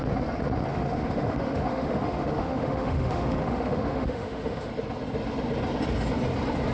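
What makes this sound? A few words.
diesel locomotive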